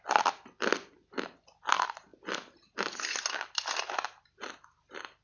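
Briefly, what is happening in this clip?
Close-up crunching and chewing of hard white chalk-like sticks.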